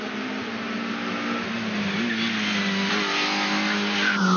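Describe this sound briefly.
Hillclimb race car's engine running hard.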